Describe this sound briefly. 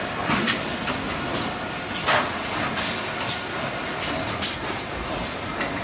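Automatic shelf welding line running: a steady mechanical din broken by irregular sharp metallic clanks and knocks.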